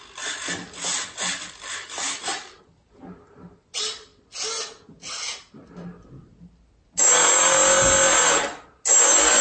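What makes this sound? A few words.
servo motor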